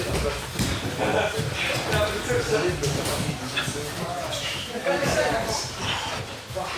London Borough of Islington, Greater London, Vereinigtes Königreich - The MMA Clinic, St. Alban's Place 29-30 - Combat training
The MMA Clinic, St. Alban's Place 29-30 - Combat training. Several men grappling on the ground, gasping, trainer's commands, then a break and goodbyes.
[Hi-MD-recorder Sony MZ-NH900 with external microphone Beyerdynamic MCE 82]